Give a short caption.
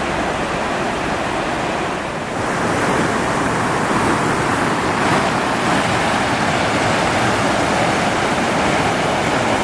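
Steady rush of river water tumbling over small cascades.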